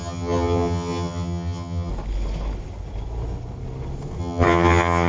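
Low engine and tyre rumble of a car driving slowly, heard from inside the cabin. Near the end it gives way abruptly to much louder, steady road noise.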